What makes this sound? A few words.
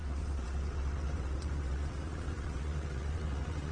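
truck engine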